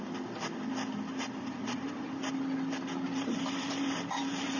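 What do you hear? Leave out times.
Oxy-fuel cutting torch hissing steadily as it cuts through steel plate, throwing sparks.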